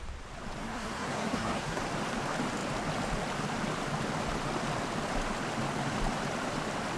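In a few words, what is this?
water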